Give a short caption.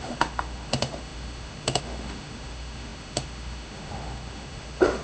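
Computer mouse clicking, a few single clicks and some in quick pairs, faint.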